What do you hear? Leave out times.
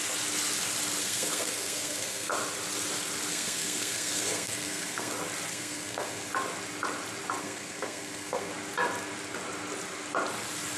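Chopped onions sizzling in hot oil in an aluminium pot while a wooden spoon stirs them.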